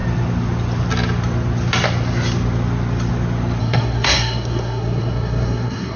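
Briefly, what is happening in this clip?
Kitchen handling sounds.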